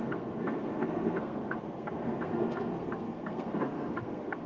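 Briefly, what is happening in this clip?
Steady road and engine noise inside a vehicle's cab on a highway, with a fast, even ticking over it.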